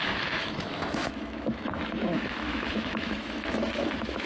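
Full-suspension bicycle on a bumpy forest path: rolling noise that fades about a second in, then scattered knocks, clicks and short rattles.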